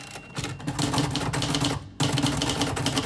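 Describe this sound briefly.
Fast typing on a 1975 Royal Custom III manual portable typewriter: a dense run of key and typebar clacks, broken by a few short pauses.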